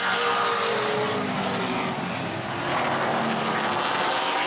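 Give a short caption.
Late model stock car engines racing at full throttle around a short oval. Several engine notes overlap, their pitch rising and falling as the cars pass and go down the straights and into the turns.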